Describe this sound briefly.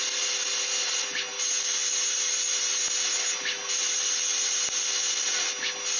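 Tormach CNC lathe running a cut.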